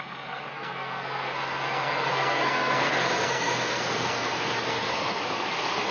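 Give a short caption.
A freight train hauled by a DF200 diesel locomotive passing.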